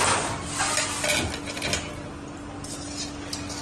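A metal utensil clattering and scraping against a frying pan while samosas fry in oil. There are several sharp knocks and scrapes in the first two seconds, the loudest just after the start. It then settles to a steady low hum.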